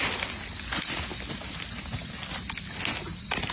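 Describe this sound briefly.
Metal eel-catching tongs working in mud and dry leaves: a dozen or so irregular sharp clicks and taps over low rustling, as the tongs probe a burrow and grip an eel.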